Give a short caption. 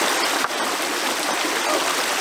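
River water flowing steadily, a constant even hiss.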